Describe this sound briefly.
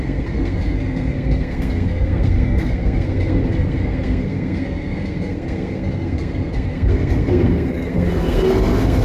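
Passenger elevator car travelling upward: a steady low rumble with a constant high whine.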